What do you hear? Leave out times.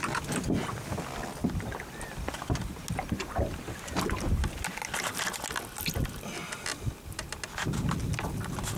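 Irregular clicks, knocks and small metallic rattles of hands at work in a small boat while a pike is unhooked: the lure and its treble hooks being worked free.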